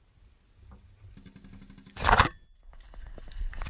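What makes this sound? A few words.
machine gun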